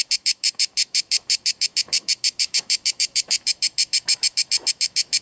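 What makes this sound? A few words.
cicada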